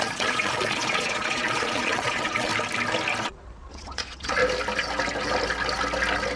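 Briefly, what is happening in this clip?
Grape juice streaming and splashing from a stainless steel colander into a large aluminium pot of juice as the pulp is strained, over a steady hum.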